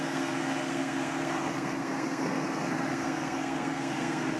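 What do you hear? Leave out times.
Tractor-driven wheat thresher running steadily at working speed, its drum and belt-driven fan humming together with the tractor's diesel engine in one loud, unchanging hum.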